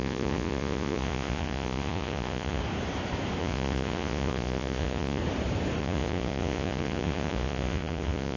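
Ocean surf breaking along a rocky beach: a steady, loud rushing noise with a heavy low rumble.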